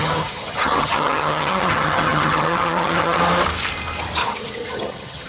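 A remote-control fishing boat's small motor buzzing at speed on the water, rising in level about half a second in and cutting back about three and a half seconds in.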